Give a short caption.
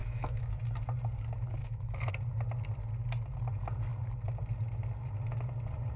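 Bicycle ride noise picked up by a handlebar-mounted GoPro Hero 4: a steady, loud low rumble of wind and road vibration, with frequent clicks and rattles from bumps in the pavement.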